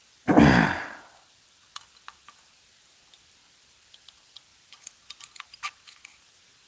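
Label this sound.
boost gauge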